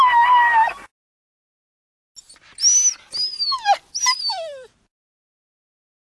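A dog whining: one drawn-out whine that sags slightly in pitch in the first second, then after a pause a few short, high squeaks that slide sharply down in pitch.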